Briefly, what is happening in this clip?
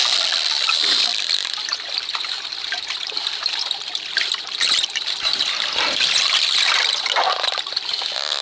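Dolphins calling underwater.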